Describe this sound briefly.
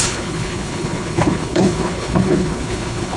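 Small clicks, taps and scrapes of a screwdriver and an outlet faceplate being fitted over a 240 V receptacle.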